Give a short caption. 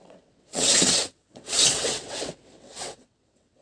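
Bubble wrap and a plastic sleeve being crinkled and torn as a knife is unwrapped from its packaging.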